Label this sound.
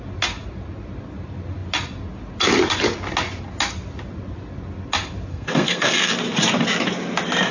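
metronome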